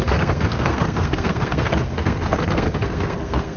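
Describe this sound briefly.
A river speedboat under way at speed: steady engine and water noise from the hull, with heavy wind buffeting the microphone.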